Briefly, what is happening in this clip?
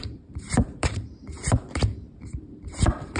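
Pokémon trading cards being flipped through in the hand.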